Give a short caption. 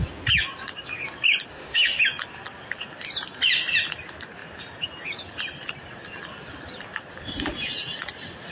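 Rose-ringed parakeets feeding on scattered rice: faint, scattered sharp clicks of beaks pecking at grain on concrete, with soft chirping calls.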